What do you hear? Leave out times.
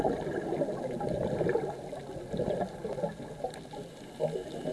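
Heard underwater.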